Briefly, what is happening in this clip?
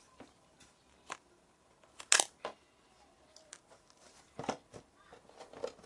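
Hard plastic parts of a Play-Doh toy stove playset being handled: irregular clicks and knocks as pieces are opened, set down and pressed, with softer handling noise between.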